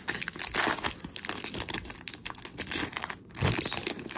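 Foil wrapper of a 2015-16 Upper Deck Portfolio hockey card pack being torn open and pulled apart by hand, crinkling in several short bursts.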